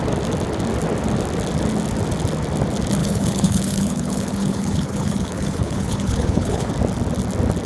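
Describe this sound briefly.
Steady rush of wind on the microphone and road noise from a bicycle rolling along an asphalt road.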